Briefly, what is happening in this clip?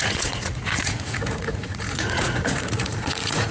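Clear plastic zip pockets of a ring-binder cash wallet crinkling and rustling as they are handled and the pages turned, with irregular sharp clicks.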